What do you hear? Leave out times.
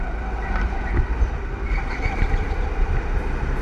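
Go-kart engines running on the track, a steady mechanical drone with a faint whine.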